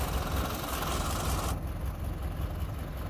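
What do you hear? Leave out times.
Murray riding lawn tractor's engine running with a steady low throb as the tractor rolls slowly.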